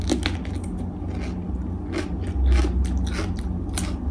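Close biting and chewing of a crunchy raw green vegetable: a string of crisp crunches.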